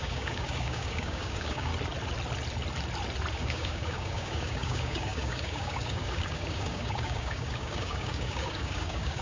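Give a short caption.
Water cascading down a waterfall and through a meandering stream, a steady, even sound with no breaks.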